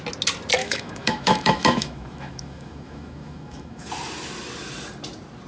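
A quick run of sharp knocks and clinks, about seven in a second and a half, as a small can of chipotle peppers in adobo is emptied into a glass blender jar. About a second of splashing pour follows.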